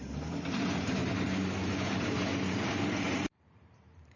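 Tractor engine running steadily close by, then cutting off suddenly about three and a half seconds in.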